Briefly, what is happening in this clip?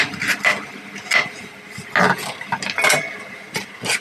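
Kitchen knife chopping a carrot on a wooden cutting board, each stroke a sharp knock of the blade on the board. A few slow, spaced chops.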